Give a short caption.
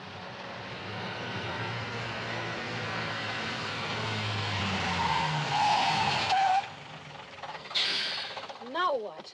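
Car engine running on the move, its pitch rising and falling as it revs, with abrupt jumps in level and tone.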